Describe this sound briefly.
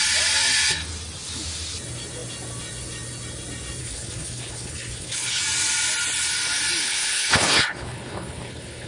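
Compressed air hissing in three long spells as a dump truck tire is aired up on its rim, each spell starting and stopping abruptly. There are two sharp pops.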